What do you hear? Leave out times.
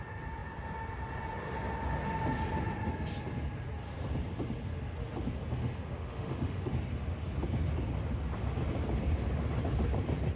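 Freight train passing close by.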